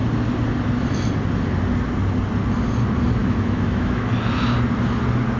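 Steady low mechanical hum, two even tones an octave apart, with faint distant sounds over it.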